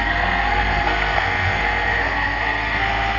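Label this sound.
vehicle engine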